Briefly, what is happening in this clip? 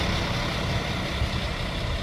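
Regional diesel railcar passing close at low speed.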